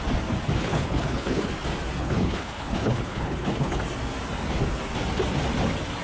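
Wind rumbling on the microphone over choppy sea water lapping against the side of a small boat, with a few short sharp slaps of water against the hull.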